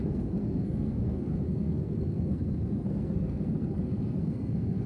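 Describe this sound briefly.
Steady cabin noise of an Airbus A321 climbing after takeoff: the engines and rushing air are heard from a window seat as a constant low roar, with a faint high whine above it.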